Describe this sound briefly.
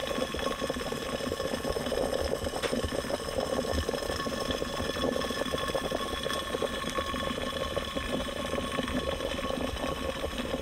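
Belgian balancing siphon coffee maker percolating: steam from the copper boiler bubbling through the siphon tube into the glass bowl of coffee and grounds, a faint, steady gurgling crackle.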